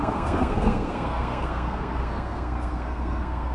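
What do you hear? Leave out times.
Downtown street traffic.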